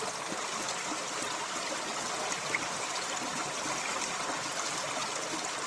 When winter is real winter! Small rivers and streamlets are entwined in ice. There is some little opening just under the passenger's bridge. Dougle recording: first part - omni mics, the second part - omni with geophone on ice.